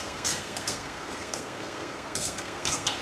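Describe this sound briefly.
Metal spoon stirring and scraping onions and green peppers around a wok, with repeated clinks of the spoon against the pan over a steady sizzle of frying.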